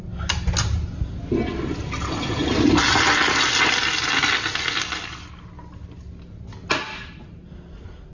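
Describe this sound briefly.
A Sloan flushometer flushing a Kohler Highcliff commercial toilet. A few clicks come first.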